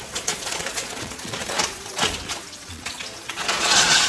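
Kitchen clatter: scattered light clicks and knocks of utensils and cookware, with a short rush of running water near the end.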